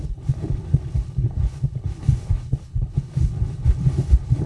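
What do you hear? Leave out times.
A woman's heartbeat heard close up: steady low thumps in quick, even succession.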